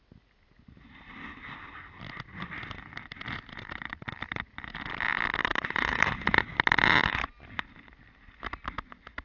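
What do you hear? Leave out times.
Nylon tent fabric and a plastic ground tarp rustling and crinkling in three long bursts with quieter gaps between, as the dog inside the tent moves against them.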